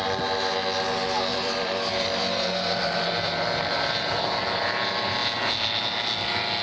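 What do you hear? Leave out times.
Several propeller aircraft engines droning together, their pitch sliding up and down as the planes manoeuvre and pass.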